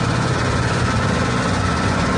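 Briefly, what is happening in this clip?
Steady mechanical hum of a spinning flying-elephant kiddie ride's machinery as it turns.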